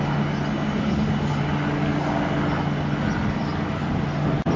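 CP series 3400 electric multiple unit pulling slowly out, its electric traction equipment giving a steady low hum with fainter higher tones.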